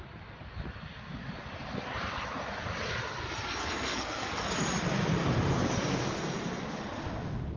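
Boeing 737-800 jet airliner on final approach, passing low overhead. Its engine noise builds to a loud peak about halfway through, with a whine that falls in pitch as it passes. The sound cuts off abruptly near the end.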